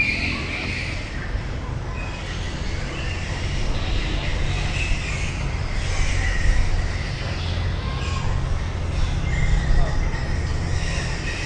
Soundscapes > Urban
250729 175213 PH Hundreds of flying foxes
Hundreds of flying foxes (probably ‘acerodon jubatus’) at Puerto Galera. (take 1) I made this recording at dusk, in Puerto Galera (Oriental Mindoro, Philippines) while hundreds (maybe thousands ?) flying foxes were screaming and ready to fly. In the background, one can hear the hum from the town, and some human voices. Recorded in July 2025 with a Zoom H5studio (built-in XY microphones). Fade in/out applied in Audacity.
bat, bats, field-recording, suburban